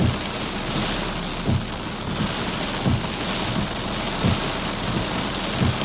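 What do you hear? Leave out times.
Heavy rain falling with a steady hiss.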